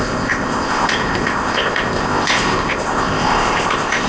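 About ten light, sharp clicks and clinks at irregular intervals, the strongest about halfway through, over a steady low hiss.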